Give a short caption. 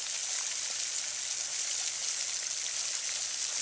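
Pond fountain's spray falling back onto the water: steady splashing with a high hiss.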